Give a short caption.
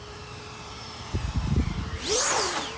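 Radio-controlled model jet whining steadily as it flies around.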